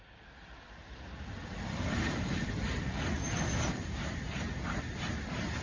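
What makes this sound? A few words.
high-speed train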